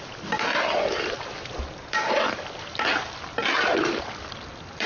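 Flat metal spatula scraping and clanking against a large steel pan as beef fry is stirred and turned, the meat sizzling in its masala. About five sharp clanks, roughly a second apart, each with a scrape after it.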